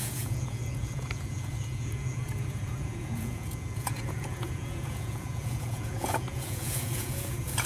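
Plastic bags rustling, with light clicks and knocks of kitchen items being handled, over a steady low hum; the rustling and clicking grow busier over the last couple of seconds.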